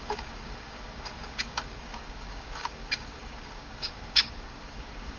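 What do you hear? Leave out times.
Juvenile great spotted woodpecker begging to be fed.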